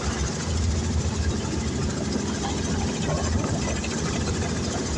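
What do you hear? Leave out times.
Helicopter engine and rotors running steadily, heard loud from inside the cabin.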